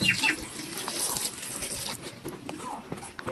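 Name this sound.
pouring water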